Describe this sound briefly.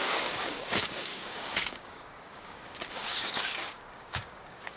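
Nylon carry bag and fabric rustling and swishing as a folding elevated dog bed is pulled out and unrolled.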